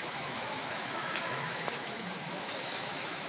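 Steady, high-pitched insect drone from the forest canopy, with a couple of faint ticks.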